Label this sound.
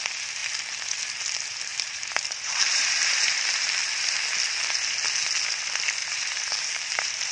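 frying food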